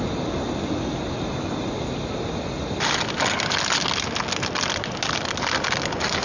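A small plastic food wrapper being crinkled and torn open by hand, a dense run of crackles starting about halfway through and stopping just before the end, over a steady low rush.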